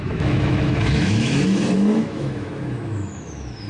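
Duramax LLY 6.6-litre V8 turbodiesel revved once through large five-to-seven-inch exhaust tips: the engine note climbs about a second in, peaks near the middle and drops back to idle. A high whistle falls in pitch as the revs come down.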